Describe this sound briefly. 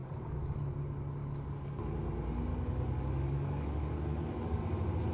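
Transbus Trident double-decker bus's diesel engine and driveline heard from inside the passenger saloon, working hard under way.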